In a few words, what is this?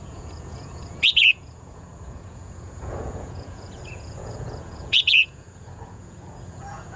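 bulbul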